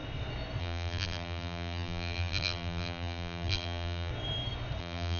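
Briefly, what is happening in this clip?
Metal parts being handled and screwed together: an aluminium dovetail plate and tube ring giving scattered small metallic clicks and a few brief squeaks as the screws are fitted, over a steady low hum.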